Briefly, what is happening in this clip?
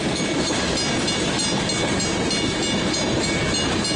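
A diesel freight locomotive's multi-note air horn sounds two blasts.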